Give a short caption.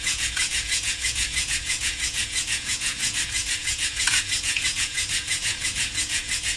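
Small electric air compressor for the LEGO pneumatics running continuously, giving a fast, even, rasping pulse of pump strokes.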